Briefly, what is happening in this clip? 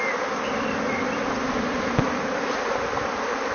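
Many honeybees flying around their hives: a steady buzzing hum that grows gradually louder, with a few faint chirps.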